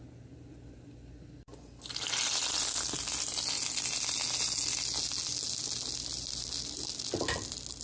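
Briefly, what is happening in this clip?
Hot oil with fried panch phoron poured into a pan of sour olive and small-fish curry.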